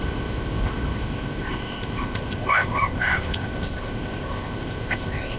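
Sled dogs yelping and whining, faint apart from a cluster of three short yelps about two and a half seconds in.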